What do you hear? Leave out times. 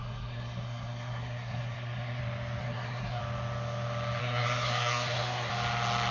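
Bat Hawk light aircraft's Rotax 912 engine and propeller running at takeoff power, growing steadily louder and rising slightly in pitch as the plane approaches.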